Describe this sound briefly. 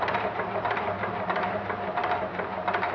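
1919 Economy 2½ hp Model E hit-and-miss engine running with a fast, even clatter, coasting between firing strokes.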